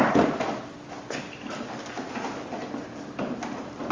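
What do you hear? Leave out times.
Plastic trim clips and the bumper cover being pushed and snapped into place on a Honda Civic: a long run of irregular sharp clicks, knocks and rattles of hard plastic, with a few short squeaks.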